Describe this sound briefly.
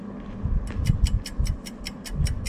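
Mouth crunching and chewing flour-coated peanuts, with uneven low thumps.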